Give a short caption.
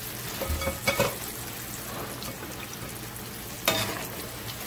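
Battered tofu deep-frying in a wok of hot oil.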